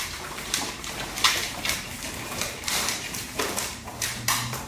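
A Doberman's claws ticking on a hard floor, mixed with footsteps and shuffling: scattered, irregular clicks about one or two a second.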